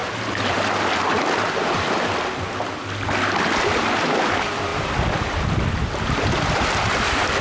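Small waves breaking and washing over a pebble shore and around rocks, surging in about three swells. A low rumble of wind on the microphone joins in the second half.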